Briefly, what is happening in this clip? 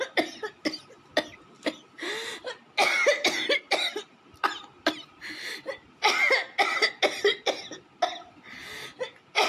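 A woman coughing on purpose for a coughing challenge, over and over in runs of several coughs with short pauses between.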